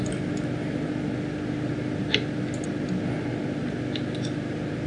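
Soldering iron melting rosin-cored solder onto a wire joint: a handful of faint, small ticks and crackles from the flux, the clearest about halfway through, over a steady low hum.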